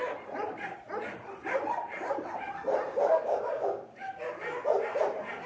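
Several dogs barking and yipping over one another, short calls following in quick succession without a break.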